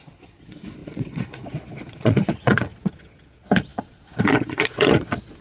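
Handling of a new Nissan Maxima front seat belt assembly: the retractor, webbing and latch plate clatter and click as they are moved and set against the door pillar, in a few bursts, the loudest about four and a half seconds in.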